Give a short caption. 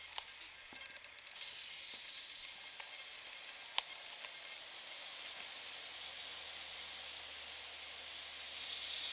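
Lawn sprinkler heads hissing as compressed air blows the last water out of the underground lines as a fine mist, in a winterizing blowout.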